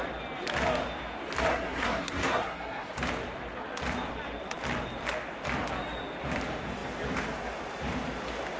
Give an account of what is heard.
11 septembre 2021 crits independencia 3
11, manifestation, independencia, septembre, crits, 3, 2021